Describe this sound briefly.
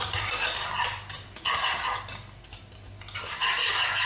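Wire whisk stirring and scraping around a saucepan of milk and cornstarch cream, in stretches of rapid whisking with a few sharp knocks of metal against the pan in between.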